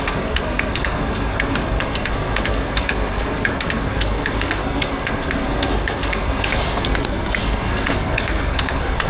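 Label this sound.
hard disk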